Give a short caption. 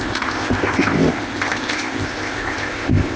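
Kayak paddling on calm water: the paddle blade dipping and splashing, with drips.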